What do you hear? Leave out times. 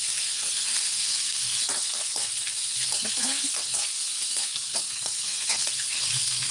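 Carrot slices and ginger strips sizzling steadily in hot oil in a wok while being stir-fried, with a metal spatula scraping and tapping against the pan.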